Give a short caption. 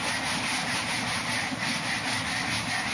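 Whiteboard eraser rubbing across a whiteboard in quick repeated back-and-forth strokes, wiping off marker writing.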